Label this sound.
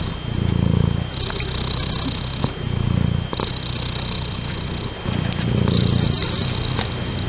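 cat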